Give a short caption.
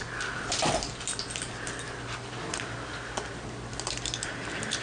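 Scattered light clicks and jingling as a dog moves about and mouths a plush toy.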